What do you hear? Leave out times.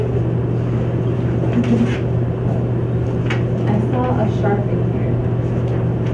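Steady low room hum with scattered short clicks, taps and scrapes of a whiteboard marker and eraser working on the board.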